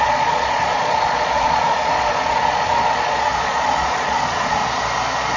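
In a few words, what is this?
hair dryer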